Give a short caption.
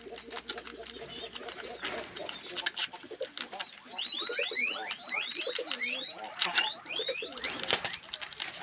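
Several guinea pigs chewing and tearing at a green leaf: rapid crisp crunching and rustling.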